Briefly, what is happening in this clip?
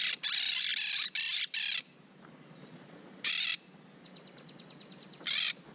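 Monk parakeets squawking.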